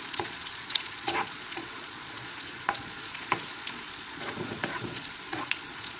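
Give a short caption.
Onion, garlic and panch phoron (five-spice seeds) frying in hot oil for a tempering (baghar), with a steady high sizzle. A spatula stirs through it, and there are scattered sharp clicks and pops. The tempering is browning to golden.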